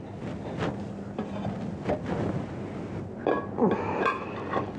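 Metal kitchenware knocking and clinking as a boiled lobster is lifted from a stockpot in a metal insert and set on a plate with a skimmer: a few soft knocks, then a quick run of sharp, ringing clinks about three and a half seconds in.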